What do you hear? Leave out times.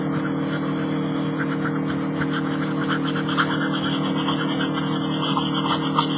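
Graphite pencil scratching on sketchbook paper in quick repeated shading strokes, faint, over a steady low hum.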